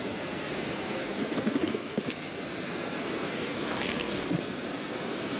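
Steady rush of flowing river water, with a few faint clicks about one to two seconds in.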